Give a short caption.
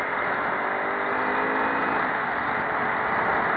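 Kawasaki Ninja 300's parallel-twin engine running at road speed under a steady rush of wind and road noise, its engine note holding fairly steady.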